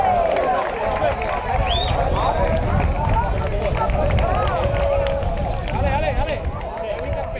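Many voices from a football pitch and its stand overlapping at once, with shouts and chatter from players and spectators, over a steady low rumble.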